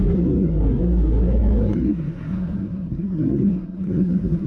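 Kawasaki ZX-10R's inline-four engine idling with two quick throttle blips, the revs rising and falling each time, one just after the start and one about three and a half seconds in. The engine sound drops abruptly about two seconds in.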